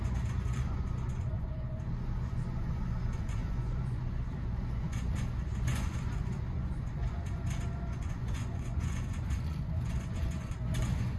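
A London bus's engine rumbling steadily as it runs, with short knocks and rattles every few seconds.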